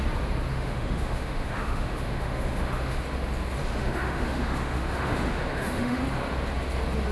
Taipei Bridge Station, New Taipei city - the MRT stations